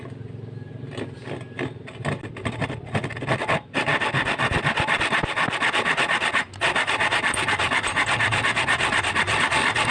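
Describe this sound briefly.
Handsaw cutting across a wooden board: rhythmic rasping back-and-forth strokes of the teeth through the wood.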